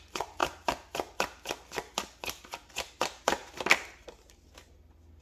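Tarot deck being shuffled by hand, the cards slapping together in a steady rhythm of about four a second, which stops a little past three and a half seconds in. A few faint clicks of cards follow.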